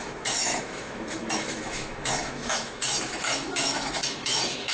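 Perforated steel ladle scraping and clinking against a steel kadai as dried red chillies are stirred and dry-roasted. It is a string of irregular scrapes that come faster from about two seconds in.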